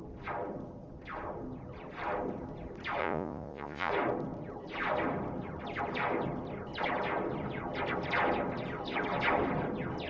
Visé, Belgium - Bridge cable
There's very much wind this morning. A cable of the bridge makes some strange sounds. I tried a recording but it was difficult with the wind pushing me, and I was alone. As it's an interesting place, I will come back with friends in aim to record this good bridge during a tempest. Friends will help me with a big plank, protecting microphones from the wind.